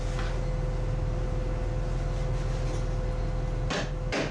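Plasma cutter running steadily as it cuts a rubber-metal bushing out of a car's suspension arm: a constant hum with a steady high tone and hiss. Two sharp knocks about four seconds in.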